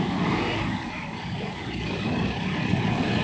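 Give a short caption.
Pickup truck's engine and road noise heard from inside the cab.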